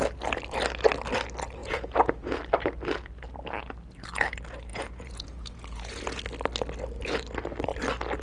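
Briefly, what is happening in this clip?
Crunching bites and chewing of crispy, sauce-glazed fried chicken (KFC smokey barbecue chicken), the coated crust crackling in many quick crunches.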